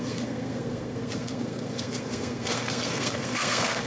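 A lightweight ripstop-nylon daypack being handled as its straps are undone and the main compartment opened: a few faint clicks of buckles and fabric, then a short rasp of nylon about three and a half seconds in, over a steady low hum.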